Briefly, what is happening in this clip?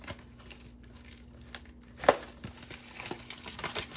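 Plastic wrapping crinkling and rustling as a trading-card blaster box is handled.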